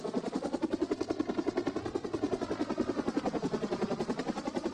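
Bell UH-1 'Huey' helicopter hovering just above the ground at close range: loud, even rotor-blade beating at about ten beats a second, with a whooshing that sweeps down and up in pitch twice.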